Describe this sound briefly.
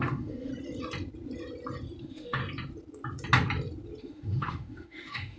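Silicone spatula stirring and scraping flour-coated chicken and onions in a nonstick saucepan.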